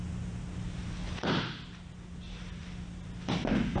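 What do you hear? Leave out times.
Baseballs hitting a catcher's gear in sharp knocks during a catching drill.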